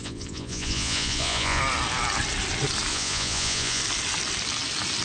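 Raw fish fillets sizzling in a hot non-stick frying pan. The sizzle swells within the first second as the pieces go in, then holds steady.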